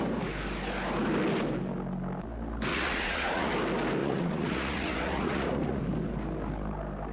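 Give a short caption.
V-1 flying bombs launching off the ramp: two long rushing roars.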